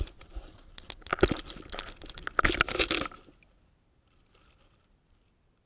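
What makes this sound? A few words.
camera housing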